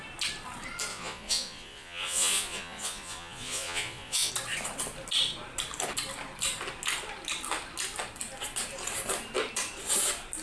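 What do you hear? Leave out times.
Close-up wet eating sounds from a person eating saucy chicken masala and rice by hand: chewing, lip-smacking and finger-licking, with many sharp, irregular mouth clicks.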